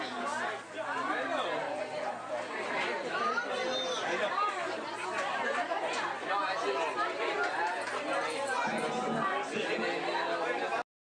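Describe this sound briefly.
Many people chatting at once: steady overlapping voices of a gathered group, with no single voice standing out.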